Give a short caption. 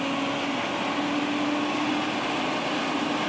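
Diesel semi-truck hauling a container trailer, its engine running as it moves slowly.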